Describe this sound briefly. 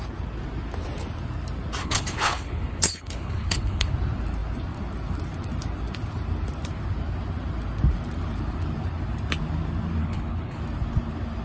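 Metal camp cookware being handled: a cook pot and its lid clink and scrape against the steel stove plate.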